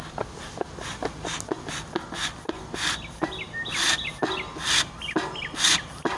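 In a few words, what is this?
bee smoker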